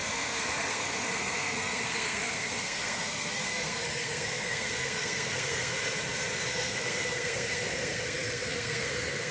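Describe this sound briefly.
Homemade propane crucible furnace running, a used hair dryer blowing air into its burner: a steady rush of air and burner flame with a high whine.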